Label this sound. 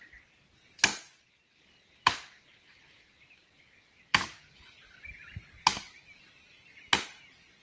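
tree chopping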